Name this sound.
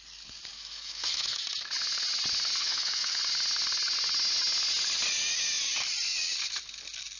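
toy train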